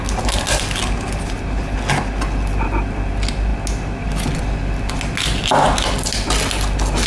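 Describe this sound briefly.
Chef's knife slicing garlic cloves on a bamboo cutting board.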